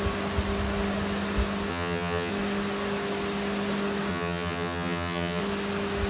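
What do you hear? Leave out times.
A steady hum that holds one pitch throughout, with a few faint short ticks now and then.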